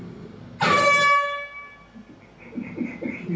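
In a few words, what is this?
air horn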